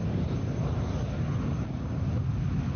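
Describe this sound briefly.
English Electric Lightning's twin Rolls-Royce Avon turbojets running as the jet taxis.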